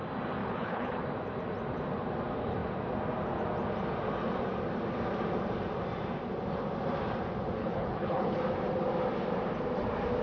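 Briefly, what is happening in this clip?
Boeing 747-8 on final approach with its landing gear down, its four GEnx-2B turbofan engines running: a steady rushing jet noise that grows louder as the airliner comes nearer.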